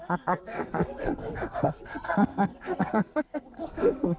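Several people's voices, talking and chuckling.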